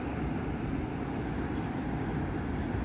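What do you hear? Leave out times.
Ocean surf breaking on a sandy beach.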